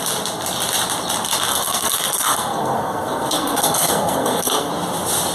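Crinkling of a small plastic spice sachet being folded shut by hand, a crackly rustle that comes in two bunches of quick clicks.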